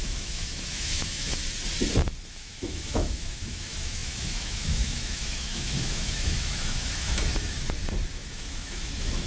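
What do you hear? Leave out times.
Steam locomotive venting steam in a loud, steady hiss that engulfs the train, over the low rumble of the moving carriage, with a few sharp knocks.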